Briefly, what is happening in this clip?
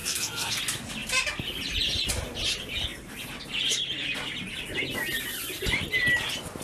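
A shed full of caged parakeets, ringnecks and budgerigars, chattering with many quick chirps and a few short whistles, with wings flapping in the cages.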